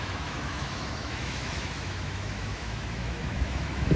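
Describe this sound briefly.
Steady wind noise outdoors.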